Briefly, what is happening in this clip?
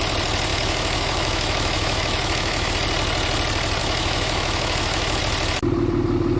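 Scania R 450 Euro 6 truck's six-cylinder diesel engine idling steadily, heard close up in the engine bay.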